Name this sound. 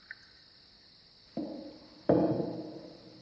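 tableware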